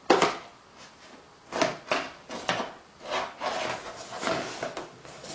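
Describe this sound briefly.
Kittens playing with paper and a wrapped box: irregular crinkling, rustling and scratching, with scattered light knocks, coming in quick bursts with short pauses between.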